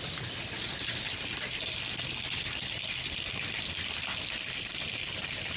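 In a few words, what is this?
rain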